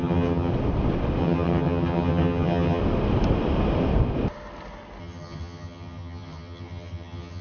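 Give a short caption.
Wind buffeting the camera's microphone while cycling along a road, a loud steady rumble.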